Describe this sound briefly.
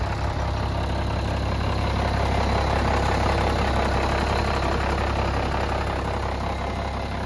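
International DT466 inline-six diesel in a 1988 International S1900 truck, idling steadily.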